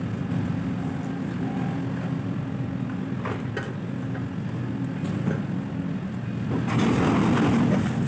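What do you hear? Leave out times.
Steady low drone of the port's cargo-handling machinery, the container crane and ship's plant, during container discharge from the hold.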